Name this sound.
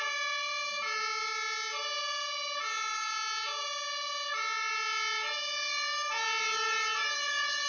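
fire truck horn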